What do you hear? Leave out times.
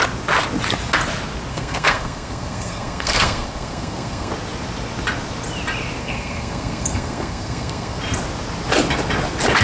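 Sharp metal knocks and clunks as a steel basketball-hoop post's mounting plate is lowered onto the anchor bolts of a concrete base.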